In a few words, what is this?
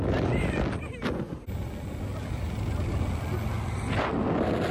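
wind noise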